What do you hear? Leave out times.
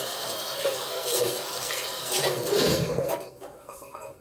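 Kitchen tap running while hands are washed under it at the sink.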